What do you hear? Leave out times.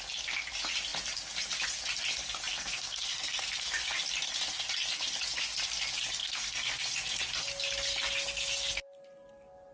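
Shrimp lollipops deep-frying in hot oil in a wok: a steady, dense crackle and sizzle of bubbling oil.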